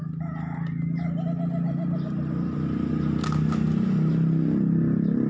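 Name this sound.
rooster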